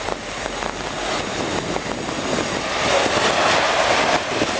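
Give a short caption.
A Class 60 diesel locomotive and its rake of coal hopper wagons rolling past on a curve, the wheels running steadily on the rails.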